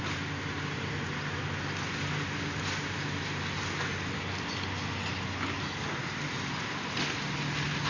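Diesel excavator engine running at a steady drone under outdoor background noise, with no clear strikes or crashes.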